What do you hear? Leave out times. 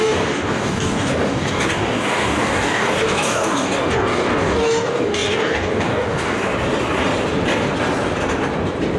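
Freight train cars (tank cars, a boxcar and covered hoppers) rolling steadily past close by: a continuous rumble of steel wheels on rail, with clacking as the wheels cross rail joints.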